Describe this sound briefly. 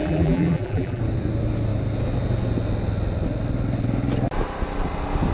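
Royal Enfield Himalayan's single-cylinder engine running as the bike is ridden, with road and wind rush.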